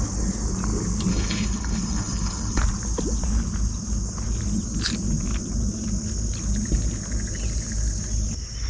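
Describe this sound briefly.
Steady high-pitched chorus of insects over a low rumble.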